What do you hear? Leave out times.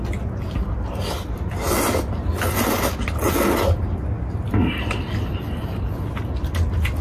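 Close-up eating sounds: slurping noodles and soup from a steel bowl, with chewing.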